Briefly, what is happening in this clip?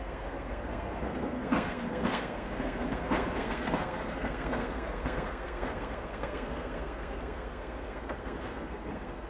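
Class 20 diesel-electric locomotive running light at low speed, its English Electric diesel engine running steadily.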